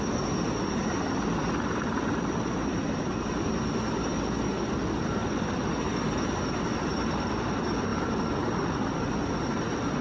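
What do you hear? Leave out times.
Helicopter running steadily, a dense continuous rotor-and-engine drone with a thin high whine held above it.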